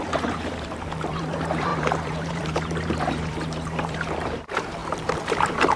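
Water splashing and swishing around a boat under way, over a steady low hum that cuts off abruptly about four and a half seconds in.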